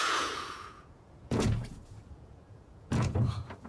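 A breathy rush of air, then two heavy thuds about a second and a half apart, each with a short ringing tail.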